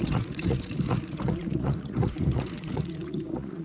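Fishing reel being cranked to bring in a hooked fish: a quick, even run of small mechanical clicks from the reel's gearing, several a second.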